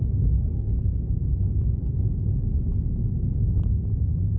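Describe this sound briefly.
Car driving on a dirt road, heard from inside the cabin: a steady low rumble of engine and tyres, with a few sharp clicks.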